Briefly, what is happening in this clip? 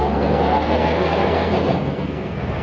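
Electric street tram running on its rails.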